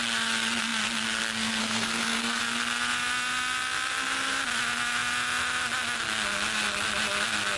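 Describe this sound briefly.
Race car engine heard from the open cockpit at full throttle, its note climbing in pitch and stepping down at each upshift.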